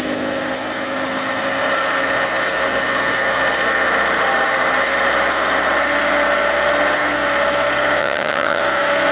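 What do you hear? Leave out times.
A motor vehicle's engine pulling up a steep hill under load.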